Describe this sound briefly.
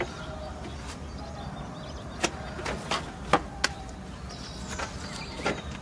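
About half a dozen short, sharp knocks and clicks, spaced irregularly over a steady low hum: someone working on a broken-down car.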